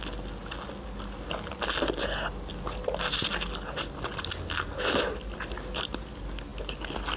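Close-miked mouth sounds of eating instant noodles: chewing with many small wet clicks, and a few louder short bursts about two, three and a half and five seconds in.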